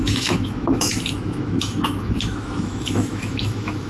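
A person chewing food, with scattered small clicks and scrapes of a metal spoon scooping fried rice.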